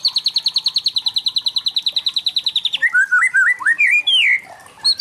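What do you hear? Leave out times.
White-rumped shama (murai batu) giving kretekan: long runs of rapid, evenly pulsed rattling notes, broken by harsh raspy bursts and short rising chips.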